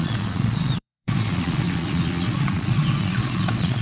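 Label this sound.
outdoor ambience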